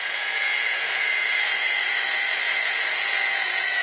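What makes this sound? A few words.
miter saw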